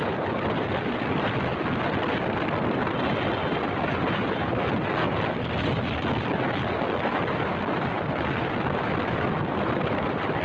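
Loud, steady rush of wind buffeting the microphone on a moving Honda XRM 125 Fi motorcycle, mixed with the bike's running and road noise.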